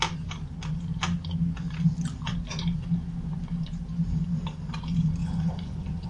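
Close-up chewing of a mouthful of chocolate biscuit cake: wet mouth clicks and smacks with an occasional crunch from the hard sugar decorations.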